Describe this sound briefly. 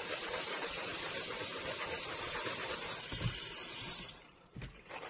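Kitchen tap water running onto soaked white beans in a plastic colander in the sink, a steady rushing hiss.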